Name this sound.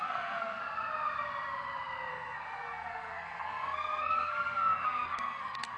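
siren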